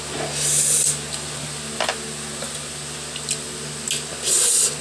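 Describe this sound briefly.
Table-side eating and handling sounds: a few short hissing noises and scattered light clicks of chopsticks and a drinking glass, over a steady low hum.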